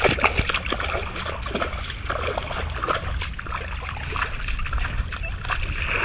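Footsteps wading through shallow floodwater, splashing irregularly with each step.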